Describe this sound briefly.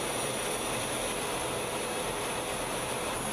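F-15E Strike Eagle taking off on afterburner.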